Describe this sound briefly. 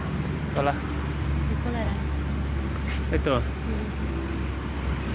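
Outdoor ambience: a steady low rumble with a few short, distant pitched calls spread through it.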